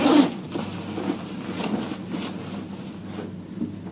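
Zipper of a nylon jacket being pulled open: one loud zip right at the start, then several shorter, fainter scrapes and rustles of the fabric.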